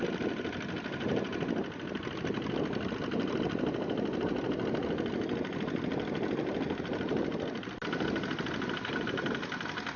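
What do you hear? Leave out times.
Single-cylinder diesel engine of a two-wheel walking tractor running steadily under load as its cage wheels churn through the mud and water of a flooded rice paddy.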